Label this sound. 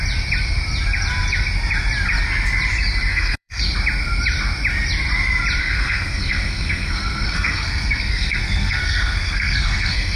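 birds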